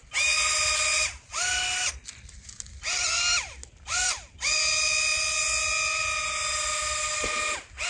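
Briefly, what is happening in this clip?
The electric drive motors of a remote-control amphibious car whine in repeated bursts as it is throttled around on water.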